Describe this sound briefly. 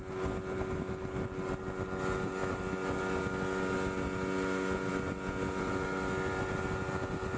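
A small boat's motor running steadily under way at a constant pitch.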